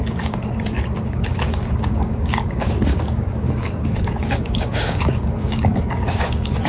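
A dog chewing, with faint irregular crunches, clicks and mouth smacks.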